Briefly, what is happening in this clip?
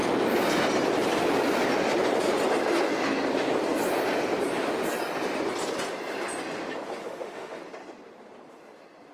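Freight train of double-stacked container cars and autorack cars rolling past, a steady rush of wheels on rail with occasional clacks.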